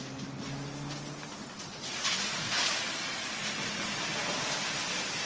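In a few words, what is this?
fire hose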